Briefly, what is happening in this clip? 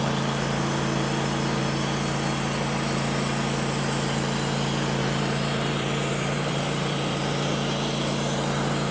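Portable band sawmill's gasoline engine running steadily under load while the band blade cuts lengthwise through a maple log.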